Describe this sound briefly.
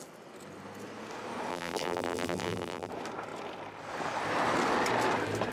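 2018 Ford Expedition's twin-turbo EcoBoost V6 pulling the SUV along a dirt trail, with its tyres crunching and scattering gravel and loose stones.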